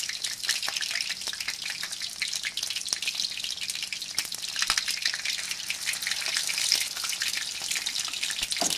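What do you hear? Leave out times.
Battered squash blossoms frying in hot oil in a pan.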